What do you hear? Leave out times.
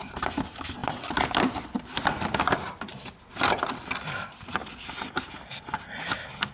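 Irregular clicks, knocks and scrapes of hand tools and parts as a cover is fitted to the engine and its bolt screwed in.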